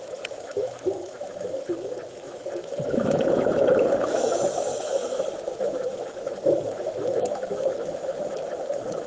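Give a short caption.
Scuba regulator breathing underwater.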